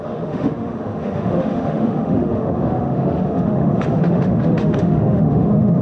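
Jet aircraft engines rumbling as the jet approaches at low altitude, growing steadily louder.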